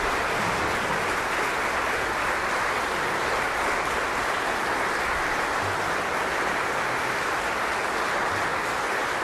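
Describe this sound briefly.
Concert audience applauding steadily, a dense even clapping with no break.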